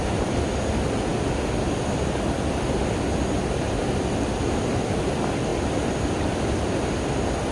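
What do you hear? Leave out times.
Shallow stream flowing steadily over sand and stones, giving an even, unbroken noise of running water.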